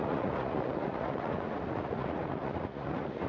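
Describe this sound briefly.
Wind buffeting the microphone in uneven gusts, with the rush of breaking surf beneath.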